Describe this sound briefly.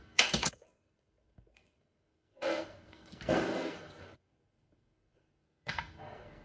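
Eating sounds.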